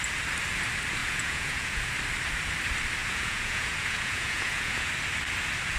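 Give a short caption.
Steady, even hiss of outdoor background noise with no distinct events.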